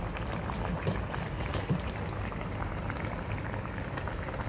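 A pot of spicy braised hairtail and potatoes bubbling at a simmer on a portable gas burner, with a steady patter of small pops and a couple of louder ones.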